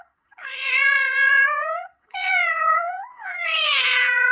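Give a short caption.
Domestic cat meowing.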